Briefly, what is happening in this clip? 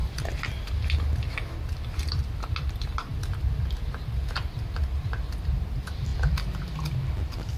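Chinese Crested dog chewing raw bone with meat: faint, irregular crunching and clicking of teeth on bone, over a low rumble.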